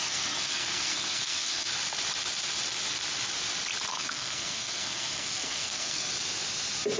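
Water pouring in a steady stream into a pot of seasoned chicken gizzards, splashing into the liquid. A few short knocks come near the end.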